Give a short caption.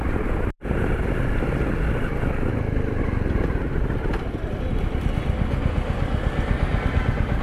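Royal Enfield Meteor 350's single-cylinder engine running, with road noise.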